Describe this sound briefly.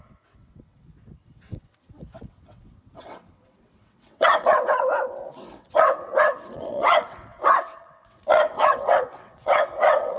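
A schnauzer barking.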